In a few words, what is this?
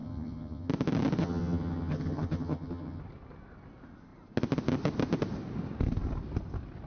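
fireworks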